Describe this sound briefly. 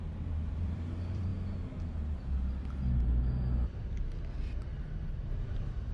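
Street traffic noise. A nearby vehicle's engine runs low and steady.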